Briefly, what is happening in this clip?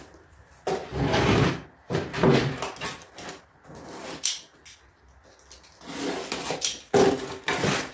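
Cardboard box being opened and handled: irregular scraping, rubbing and knocks of the cardboard.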